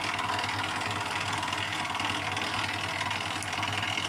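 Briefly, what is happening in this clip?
LG WD-10651T washing machine's drain pump humming steadily while the machine tries to empty for its spin, but no water moves: the pump is failing to drain, the fault behind the OE error.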